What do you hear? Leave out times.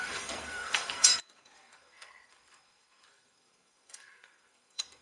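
Hot oil sizzling around golden-brown fried snacks that are done and ready to lift out.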